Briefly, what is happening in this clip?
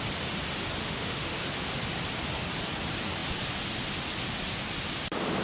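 Large waterfall pouring, a steady rush of falling water.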